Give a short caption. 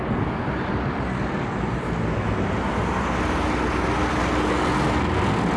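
City street traffic: a steady hum of cars driving past.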